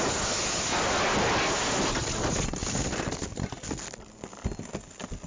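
A car rolling over in a crash: a sudden loud rushing, scraping noise that holds for a couple of seconds, then breaks into crackles and dies away.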